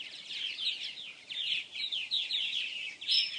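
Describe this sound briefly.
A colony of purple martins chattering, many birds calling over one another in a dense, unbroken stream of quick, high chirps.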